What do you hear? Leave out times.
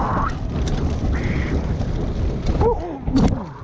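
Mountain bike rolling fast down a grassy trail, heard from a camera mounted on the rider: steady rumbling wind and tyre noise with rattling from the bike.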